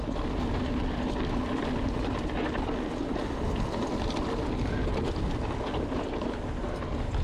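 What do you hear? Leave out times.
Mountain bike ridden hard on a dirt trail: rumbling tyres and rattling of the bike, with wind buffeting the microphone.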